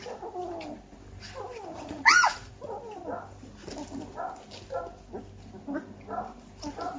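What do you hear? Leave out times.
Great Dane puppies vocalising as they wrestle: a string of short whimpers and squeaks.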